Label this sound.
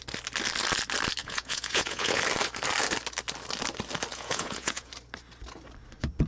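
card pack wrapper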